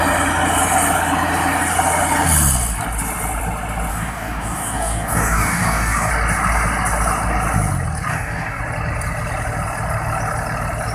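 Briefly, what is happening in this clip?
Engine of a World Star rice combine harvester running steadily as it readies to unload paddy.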